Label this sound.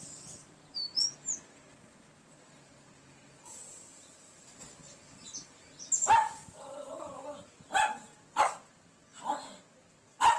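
dog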